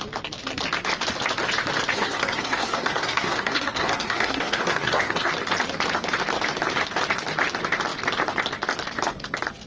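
Crowd applauding, a dense, steady clatter of many hands clapping that thins out near the end.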